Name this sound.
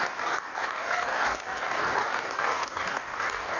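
applause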